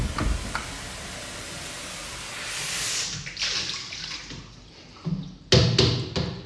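Tap water running into a kitchen sink, growing louder for about three seconds and then fading. A few sharp knocks follow about five and a half seconds in.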